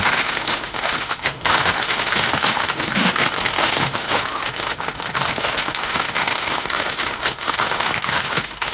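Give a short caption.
Clear plastic bag crinkling as a stack of plastic model-kit sprues is handled inside it and drawn out, with scattered light clicks of the hard plastic sprues knocking together.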